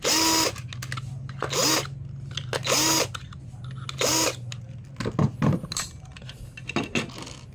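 Cordless drill-driver spinning a screwdriver bit in four short bursts, each spinning up and winding down, backing screws out of a plastic tool-battery case. Scattered clicks and knocks of the plastic case and loose screws follow in the second half.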